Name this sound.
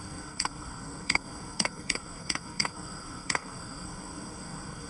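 computer mouse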